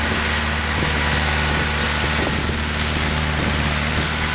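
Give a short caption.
Ursus C-360 tractor's four-cylinder diesel engine running steadily under load while pulling a cultivator through wet soil.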